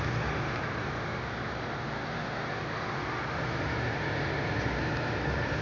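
Steady fan noise with a low hum, from a 3D printer and its activated-charcoal filter fan running.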